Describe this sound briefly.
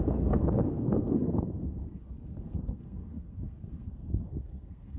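Wind buffeting the phone's microphone in gusts, a low rumbling noise that swells and fades, with two brief drop-outs where the recording cuts.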